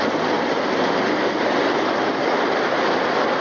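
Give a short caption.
Black plastic ice-fishing sled being towed across a frozen lake, rumbling and rattling steadily over the ice.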